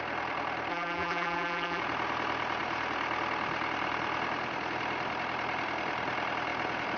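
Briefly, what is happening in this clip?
2003 New Holland LB75 backhoe's four-cylinder diesel engine running steadily while the backhoe boom is worked.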